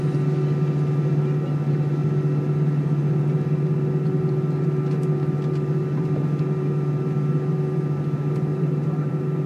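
Airbus A320's CFM56 turbofan engines at taxi idle, heard inside the cabin: a steady drone with a strong low hum and a few fainter steady higher tones.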